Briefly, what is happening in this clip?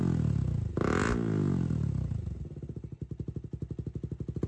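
KTM Duke 125's single-cylinder engine run through a short-can Akrapovič-style aftermarket silencer for a sound check.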